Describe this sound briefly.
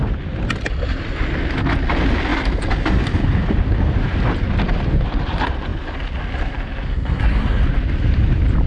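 Wind buffeting the mountain bike's onboard camera microphone as it rides rocky singletrack, with the tyres running over loose dirt and stones and frequent sharp clicks and rattles from the bike over the bumps.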